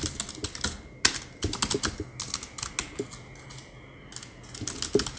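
Typing on a computer keyboard: quick runs of key clicks, a pause of about a second, then a few more keystrokes near the end.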